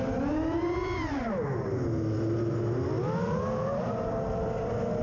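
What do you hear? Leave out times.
FPV quadcopter's electric motors and propellers whining, the pitch rising and falling with the throttle.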